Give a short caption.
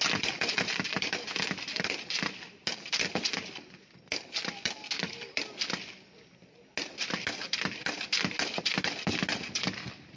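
Several rifles firing in an irregular stream of single shots and quick strings of shots, some overlapping.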